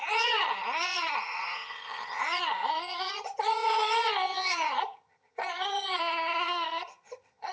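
A baby crying in a run of wailing cries, each rising and falling in pitch, with one longer held cry in the middle; the crying stops suddenly near the end.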